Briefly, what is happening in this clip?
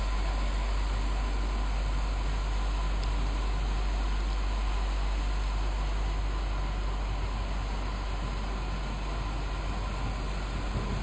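Steady low rumble and hiss of background noise, unchanging throughout, with no distinct sounds standing out.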